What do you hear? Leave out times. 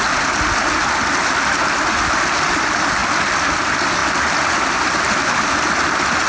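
Small rocky creek running over little cascades and riffles: a steady, even rush of water.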